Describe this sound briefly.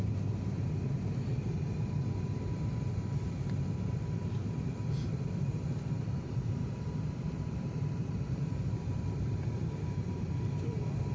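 Steady drone of a turboprop airliner's engines and propellers inside the cabin during the descent to land: a loud, even low rumble with a thin steady whine on top.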